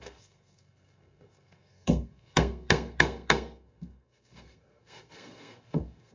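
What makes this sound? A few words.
hammer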